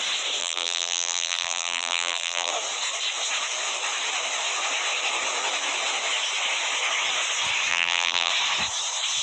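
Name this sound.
static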